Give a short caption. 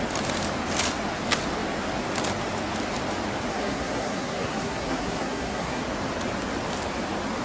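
A rainforest stream rushing over rocks: a steady wash of running water, with a few brief sharp clicks now and then.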